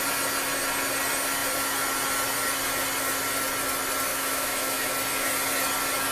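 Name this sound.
heat gun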